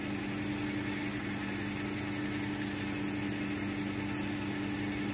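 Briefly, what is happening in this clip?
Circular sawmill running steadily while its blade saws a thick board, the engine holding one steady pitch under the cutting noise.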